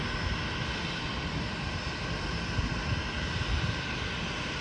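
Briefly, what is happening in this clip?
Steady whine of a distant aircraft engine, several high tones held over a haze of noise, with wind rumbling on the microphone.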